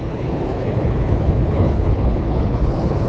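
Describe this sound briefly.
Sea surf breaking and washing over rocks, with wind buffeting the microphone: a steady, loud rush heavy in the low end.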